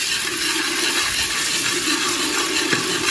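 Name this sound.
frying food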